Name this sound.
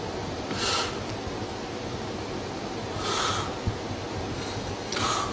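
breathing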